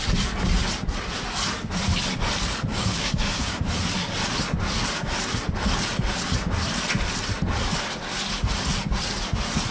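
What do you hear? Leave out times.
Aluminum Jeep 3.7L cylinder head being hand-lapped face down across 220-grit adhesive sandpaper on a flat bench, resurfacing its gasket face.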